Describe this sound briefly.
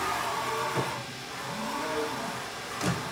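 Haas VF-4SS CNC vertical mill's work table traversing back and forth along its X axis: the axis drive whines, rising and falling in pitch again and again as the table speeds up and slows down, with a few short knocks along the way.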